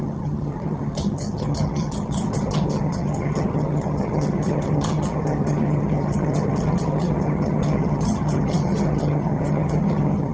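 Rabbits chewing fresh leafy greens (cilantro and napa cabbage): rapid, crisp crunching clicks that start about a second in and carry on steadily.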